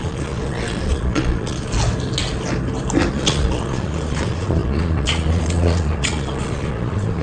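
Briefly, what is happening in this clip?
Close-up eating sounds: a mouth chewing rice, with small wet clicks and smacks scattered throughout.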